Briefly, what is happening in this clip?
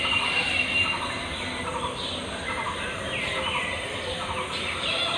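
Many small birds chirping and calling over steady background noise.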